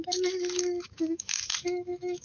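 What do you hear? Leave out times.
Hard plastic hangers clattering and paper wrapping rustling and tearing as they are handled and unwrapped, with sharp clicks throughout.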